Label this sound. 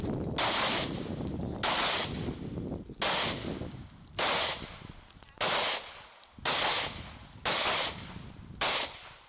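pistol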